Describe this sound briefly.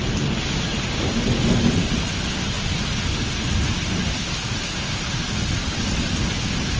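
Steady rushing water noise, with two long low rumbles rising over it.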